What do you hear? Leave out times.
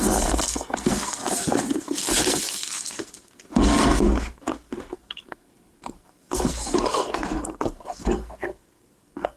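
Hands handling a cardboard box.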